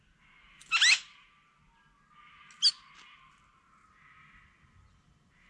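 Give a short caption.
Male satin bowerbird calling during his courtship display at the bower: four loud harsh calls in quick succession.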